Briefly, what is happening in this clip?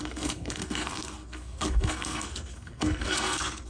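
Thick white slime with small red bits mixed in, pressed, stretched and squeezed by hand.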